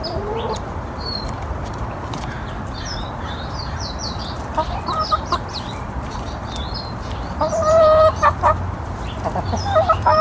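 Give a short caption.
Young chickens giving soft, short high peeps and chirps throughout.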